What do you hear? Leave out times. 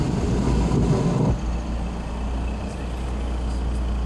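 Audi car running, heard from inside the cabin.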